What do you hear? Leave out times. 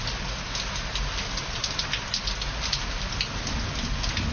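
Heavy thunderstorm rain falling steadily.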